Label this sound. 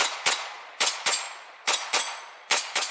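pistol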